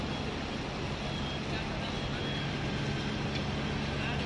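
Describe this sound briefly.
Steady mechanical hum of sugar-factory cane-handling machinery.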